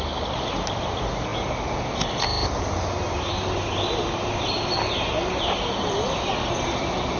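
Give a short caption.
Forest ambience: a steady low rumble with a few faint, short bird chirps scattered over it.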